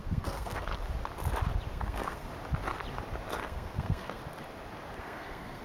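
Irregular light knocks and scuffs, a few each second, over an uneven low rumble.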